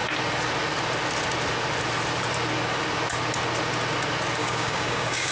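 Two short, sharp plastic clicks about three seconds apart as the hand grip is worked loose from a Sony CCD-TRV128 camcorder's body, with a brief rustle of handling near the end, over a steady low hum.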